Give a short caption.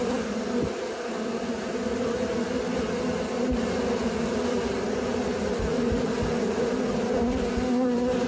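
Many honeybees buzzing at a hive entrance as they take off and land, a steady low hum, typical of young bees making orientation flights. A few short low bumps break into the hum.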